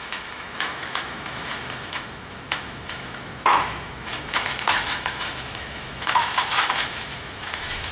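Irregular clicks, taps and knocks, with one sharp, loud knock about three and a half seconds in and a short cluster of them around seven seconds.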